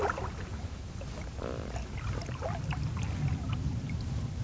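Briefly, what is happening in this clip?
Inflatable kayak being paddled slowly: soft splashes and drips of water from the paddle, in small clusters, over a steady low rumble.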